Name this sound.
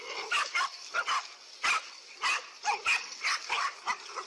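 dog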